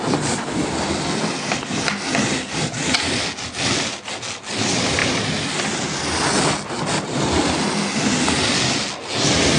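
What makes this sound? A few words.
paint roller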